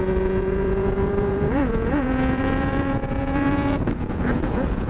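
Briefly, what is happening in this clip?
Honda Hornet 600 inline-four motorcycle engine at steady high revs at highway speed, with wind noise on the microphone.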